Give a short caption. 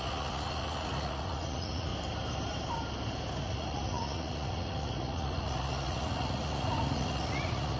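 A boat's motor running steadily under way over floodwater, with an even rushing hiss of water and air.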